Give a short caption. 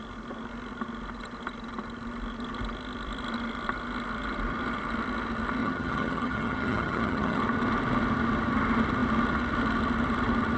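Yamaha Ténéré motorcycle engine running steadily on a trail ride.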